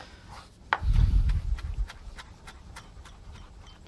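Chef's knife rough-chopping fresh parsley on a plastic cutting board: quick, light knocks of the blade on the board, about four a second, with a low thud about a second in.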